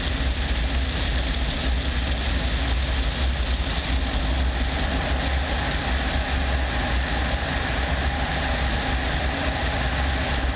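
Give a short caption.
Helicopter in flight, its engine and rotor running steadily, heard from a camera mounted on the outside of the aircraft.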